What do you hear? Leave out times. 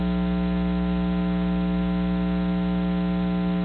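Steady electrical mains hum with a buzz of many overtones on a dead broadcast feed carrying no programme sound.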